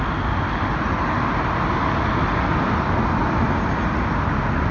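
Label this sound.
outdoor ambience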